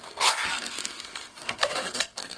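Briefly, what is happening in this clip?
Latex 360 modelling balloons squeaking and rubbing against each other and the hands as they are twisted into a pinch twist.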